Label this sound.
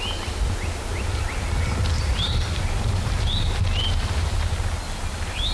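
bird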